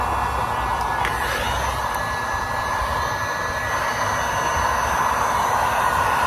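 Handheld electric heat gun blowing steadily, a constant fan-and-air hiss.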